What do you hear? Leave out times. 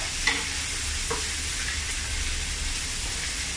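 Pounded ginger, garlic, shallots and anchovies sizzling in hot oil in a nonstick pan.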